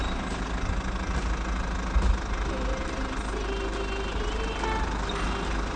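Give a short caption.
Steady engine-like idling rumble, heavy in the low end, running unbroken under the toy-bulldozer play.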